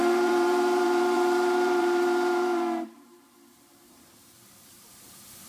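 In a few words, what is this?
steam whistle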